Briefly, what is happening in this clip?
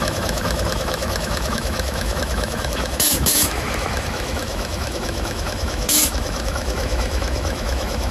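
Gauge 1 live-steam model of an LMS 4F 0-6-0 locomotive under steam on a stand.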